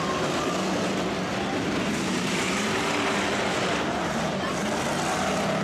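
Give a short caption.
Figure-eight race car engines running loudly and steadily, over a constant roar of noise.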